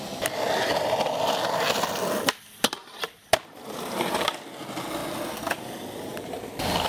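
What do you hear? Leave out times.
Skateboard wheels rolling over rough concrete, broken again and again by sharp clacks of the board popping and landing, in several short takes with brief gaps between them.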